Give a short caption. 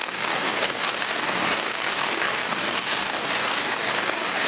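Steady rain, pattering densely on a clear plastic umbrella held overhead.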